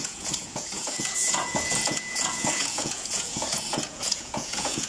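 Automatic screwdriving machine at work on a phone assembly: a quick, irregular run of mechanical clicks and taps, with a thin steady whine from about a second in to nearly three seconds in.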